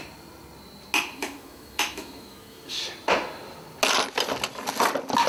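Separate clicks and knocks about a second apart, the first as a wall light switch is pressed. Then comes a quick, loud clatter of small objects rummaged through by hand on a table, which cuts off abruptly.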